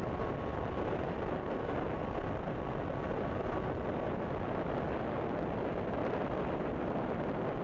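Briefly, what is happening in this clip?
Honda Hornet 600 inline-four engine running at steady road speed, heard from the rider's seat under heavy wind rush on the microphone.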